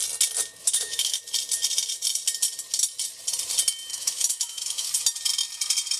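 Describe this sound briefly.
Nickel-plated metal bead chain pouring out of a tumbler in a chain fountain.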